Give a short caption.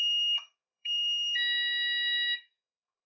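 Sonos DC multi-tone fire alarm sounder (Chubb/Esser) beeping through its tone patterns: a few short high-pitched beeps.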